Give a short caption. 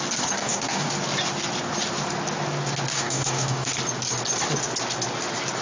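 Two dogs, a Doberman and a small fawn pug-type dog, play-wrestling on a concrete patio: scattered light clicks and jingles of claws and collar tags as they scuffle.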